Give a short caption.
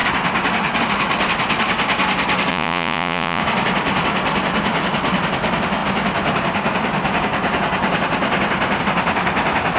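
A steam locomotive hauling a train, heard approaching and growing steadily louder.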